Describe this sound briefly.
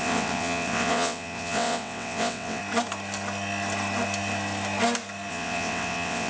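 Electric auger (screw) juicer running with a steady motor hum and frequent crackling clicks as it crushes carrot and apple.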